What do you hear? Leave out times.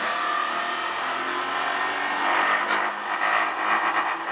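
Electric centrifugal juicer running as spinach is pushed down its feed chute onto the spinning shredder basket. The motor's pitch sags and recovers under the load.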